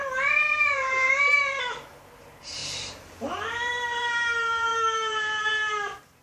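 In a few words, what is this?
cat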